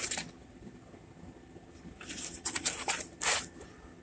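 Crinkling and rustling of plastic bubble wrap and tool pieces being handled in a foam-lined tool case, in short bursts just after the start and again from about two to three and a half seconds in.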